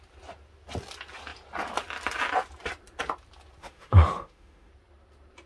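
Rustling and crunching of loose debris and objects being disturbed in a small room, ending in one short thump about three and a half seconds in.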